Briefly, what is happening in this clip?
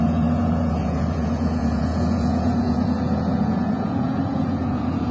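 Diesel engines running steadily: a Hyundai crawler excavator working with a Mitsubishi Colt Diesel dump truck idling alongside.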